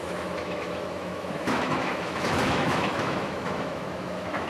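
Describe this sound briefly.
Liebherr 944C crawler excavator working brick rubble: its engine and hydraulics run steadily with a whine, while the steel bucket scrapes, knocks and rattles through broken brick.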